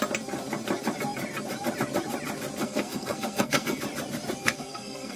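Quick, uneven clicking and rattling of hands handling a hose fitting and valve at the top of a disposable gas cylinder in its metal holder, several clicks a second.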